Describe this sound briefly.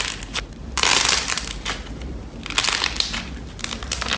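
Hands squeezing, pressing and pulling apart slime and squishy toys, one short clip after another: crackling, crinkling and tearing noises in irregular bursts.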